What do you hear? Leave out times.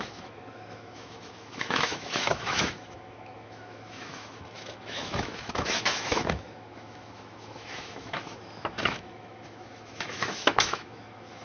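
Sheets of painted paper rustling and crinkling in irregular bursts as they are handled and leafed through.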